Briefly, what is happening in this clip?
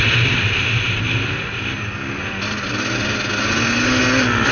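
Quad bike engine revving up and down repeatedly as it is ridden along, with a steady wind hiss over the microphone.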